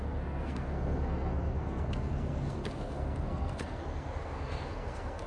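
Heavy diesel truck engine running steadily, with a few faint clicks and clanks of metal.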